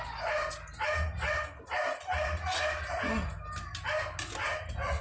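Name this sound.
dog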